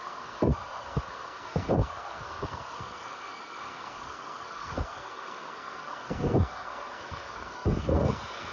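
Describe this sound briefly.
Handheld hair dryer running steadily as it blows a wet wig dry, with low thumps now and then.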